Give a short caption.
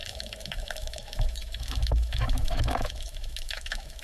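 Underwater sound picked up by a camera in a waterproof housing: a muffled water rush and low rumble with a steady crackle of fine clicks.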